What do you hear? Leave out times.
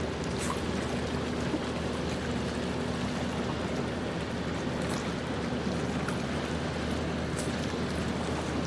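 Small waves lapping at a lakeshore, a steady wash of water with a low, even hum beneath it.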